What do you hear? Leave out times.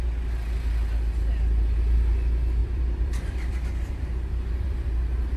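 A car's engine and road noise heard from inside the cabin while driving, a strong low rumble.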